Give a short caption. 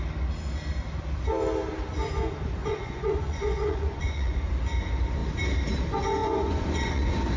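Locomotive horns played in rhythmic runs of short and long blasts, a train-horn "horn show", over the steady low rumble of a train.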